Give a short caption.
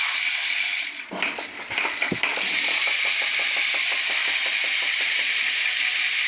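Profile Racing Mini BMX rear hub freewheeling as the wheel is spun: the freehub clicks so fast it makes a cricket-like buzz.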